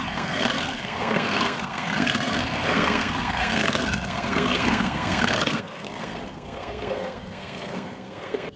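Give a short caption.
Thick dragon fruit jam boiling and spluttering in a large metal pot over a wood fire: a loud, dense bubbling.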